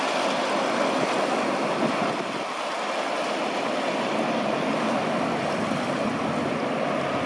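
Small waves breaking and washing on the shore, a steady rushing noise, with some wind on the microphone.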